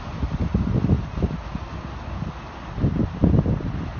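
Wind buffeting the phone's microphone in irregular gusts, a low rumbling that swells about a second in and again near the end.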